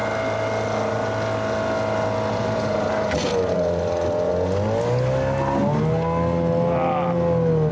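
Outboard motor on a small aluminum boat running steadily. From about three seconds in, its pitch drops and rises several times as the throttle is eased and opened.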